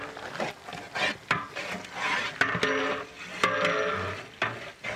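A long-handled metal ladle stirs and scrapes sliced onions, green chillies and cinnamon sticks in hot oil in a large aluminium pot, knocking against the pot every second or so over the sizzle of the frying.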